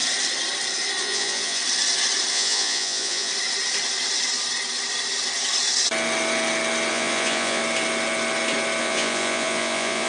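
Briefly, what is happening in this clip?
Bandsaw slicing discs off a thick log round: a steady motor hum with the hiss of the blade cutting through the wood.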